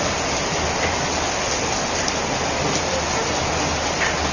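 Heavy rain falling in a steady hiss, with runoff streaming off the edge of a corrugated metal roof.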